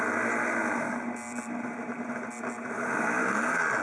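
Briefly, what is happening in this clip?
Micro rotary tool (Dremel-type) drilling a pilot hole into an aluminium heat sink with a 2.5 mm bit at low speed; the motor's pitch dips and recovers as the bit is pressed into the metal.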